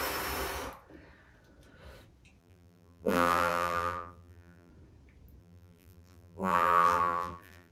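A woman breathing out hard three times, about every three seconds, each breath lasting about a second: breaths of effort while curling against a stretch band.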